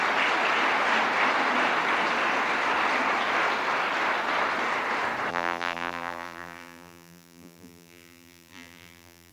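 Concert-hall audience applauding, dying away about six and a half seconds in, followed by quiet with a few faint clicks.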